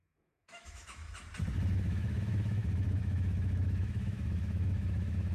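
Honda CRF300L single-cylinder engine started on its electric starter after sitting almost a year: about a second of cranking, then it catches on the first try about one and a half seconds in and runs at a steady, loud idle.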